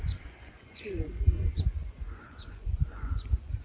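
A small bird calling faintly: short high chirps repeated roughly every three-quarters of a second, over a low rumble.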